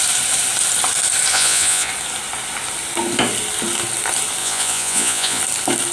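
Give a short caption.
Grated onion sizzling in hot oil with cumin seeds in a kadai, stirred with a wooden spatula that scrapes and knocks against the pan now and then.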